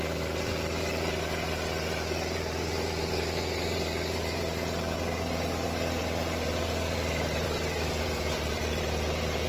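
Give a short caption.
Sonalika DI 750 III tractor's diesel engine running steadily under heavy load, dragging a disc harrow through ploughed soil.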